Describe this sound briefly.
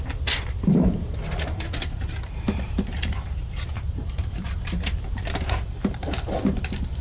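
Hands working on a metal dryer vent duct among attic insulation: scattered clicks, rustles and light knocks.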